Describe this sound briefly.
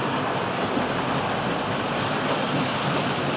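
Model freight train of four-axle tank wagons rolling past on model railway track: a steady, dense clatter of small metal wheels over the rails and rail joints.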